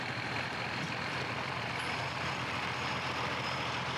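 County 1884 tractor's diesel engine running steadily with a low, even note, the tractor standing still at the end of its pull.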